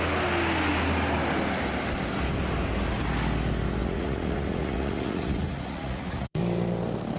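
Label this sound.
truck engine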